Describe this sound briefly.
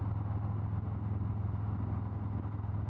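Harley-Davidson Street Glide Special's V-twin engine running steadily at cruising speed, with wind and road noise, as heard from the moving bike.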